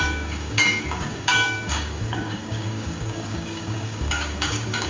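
Hot chillies and minced garlic frying in oil in a small metal saucepan, sizzling steadily, as the chilli oil is cooked. A spoon stirring the pan clinks sharply against it a few times in the first two seconds and again in a quick cluster near the end.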